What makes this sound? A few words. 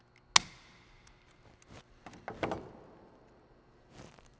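zip tie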